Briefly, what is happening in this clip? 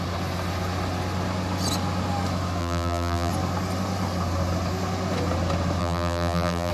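Diesel engine of a small crawler bulldozer running hard under load as it pushes over trees and brush.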